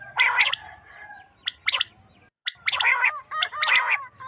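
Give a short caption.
Common quail calling: short, sharp notes given in rapid runs.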